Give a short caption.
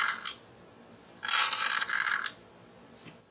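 Metal screwdriver tip scraping and tapping over the plastic and metal parts of a 1:12 diecast Kawasaki Ninja H2R model.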